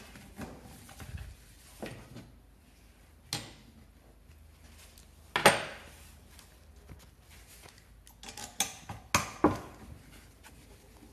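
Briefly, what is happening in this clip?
Metal hand tools clinking and knocking against a scooter engine's crankcase as it is taken apart.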